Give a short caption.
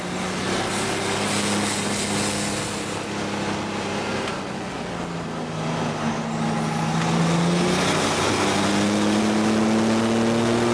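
GMC Syclone's turbocharged 4.3-litre V6 under hard acceleration, heard from inside the cab with road and wind noise.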